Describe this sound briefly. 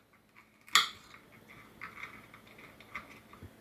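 Pecans and walnuts being shelled by hand.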